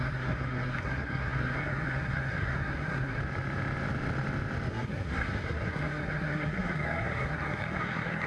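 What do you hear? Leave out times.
1978 Honda GoldWing's flat-four engine running at road speed under a steady rush of wind and road noise.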